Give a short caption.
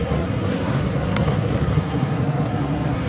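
Steady low engine hum.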